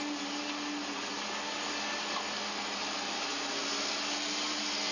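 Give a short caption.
Cat 309 CR mini excavator running steadily, its C3.3B diesel engine and hydraulics working as it digs with the bucket.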